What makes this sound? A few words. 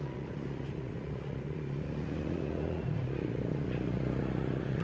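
engine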